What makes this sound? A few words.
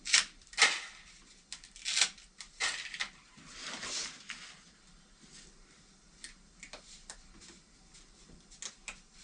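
knocking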